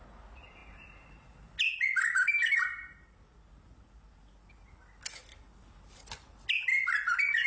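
Mandalawi bulbul singing two short, rich warbled phrases, one about one and a half seconds in and one near the end, each opening on a high note that drops into quick liquid notes.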